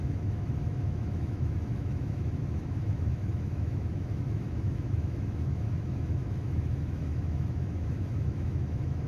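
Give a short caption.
Airliner cabin noise in flight: a steady deep rumble of engines and airflow, with a faint thin hum that comes and goes.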